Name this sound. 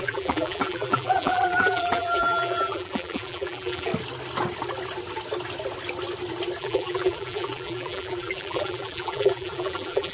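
machete chopping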